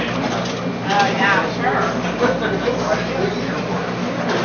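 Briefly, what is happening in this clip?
Background chatter of several voices in a busy diner, with a steady low hum underneath.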